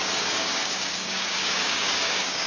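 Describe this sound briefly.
A hard water jet from a garden hose spray wand drums on the cart's PVC deck cover and splashes onto wet floor tiles, simulating very intense rain.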